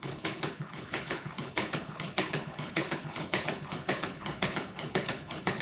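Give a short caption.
Homemade twin solenoid engine running after a hand spin of its flywheel.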